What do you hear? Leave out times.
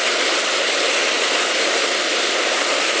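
Steady, even rushing noise with no breaks or separate events, bright and hiss-like.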